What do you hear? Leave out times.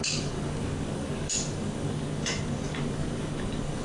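Metal fork clinking and scraping against a ceramic plate while cutting a soft bread pudding.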